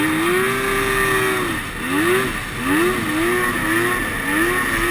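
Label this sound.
snowmobile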